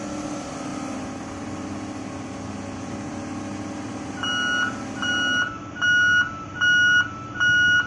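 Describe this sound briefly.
Steady hum of heavy machinery running.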